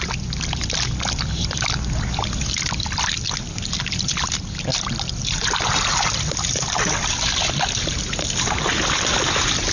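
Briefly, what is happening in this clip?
Water trickling, sloshing and splashing into a muddy eel burrow in a rice-field bank, with many irregular splashes over a steady running-water hiss.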